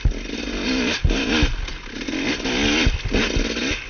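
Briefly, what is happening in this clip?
Two-stroke dirt bike engine revving up and down over and over as it is ridden along a rough, rocky woods trail, with several sharp knocks as the bike hits rocks and roots.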